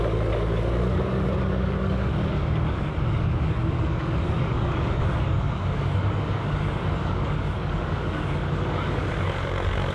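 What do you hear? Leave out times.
Massey Ferguson 35 tractor engines running steadily under load while pulling cultivators through soil.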